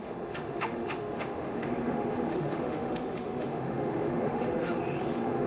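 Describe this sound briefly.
Standard poodle puppies about four weeks old squeaking and yipping as they eat softened puppy mash.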